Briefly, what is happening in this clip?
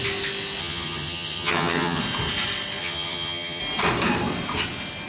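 Pipe hole punching machine punching holes in rectangular metal tube.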